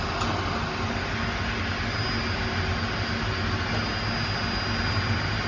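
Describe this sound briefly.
Steady jet airliner noise: a low hum under several high whining tones.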